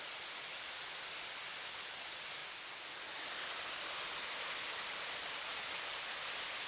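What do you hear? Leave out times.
A 40 m waterfall rushing steadily, heard as a loud, even hiss of falling water.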